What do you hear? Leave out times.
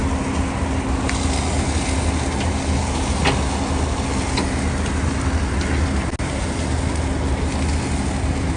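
A steady mechanical hum with a low drone runs throughout.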